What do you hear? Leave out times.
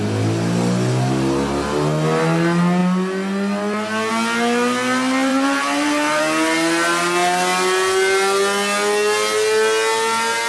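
Motorcycle engine accelerating.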